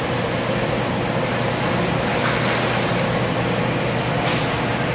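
Underwater treadmill running with a steady low hum, water sloshing and splashing around a Bernese Mountain Dog walking in the tank.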